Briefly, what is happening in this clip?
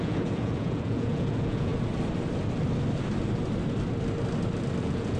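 Peruvian Tunnel's conveyor-belt surface lift (magic carpet) running steadily: a constant rumble with a steady hum.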